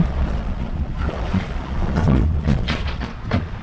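Steady low rumbling noise of a boat out on the water, with wind on the microphone, and a quick run of knocks and clicks about two and a half seconds in.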